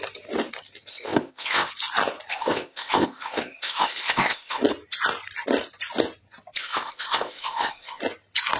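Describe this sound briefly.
Hard ice being bitten and chewed: a dense run of sharp, crackling crunches.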